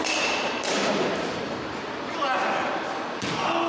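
Three sharp knocks of baseballs striking, echoing in a large indoor hall: two close together near the start, the first with a brief metallic ring, and a third about three and a half seconds in. Voices chatter in the background.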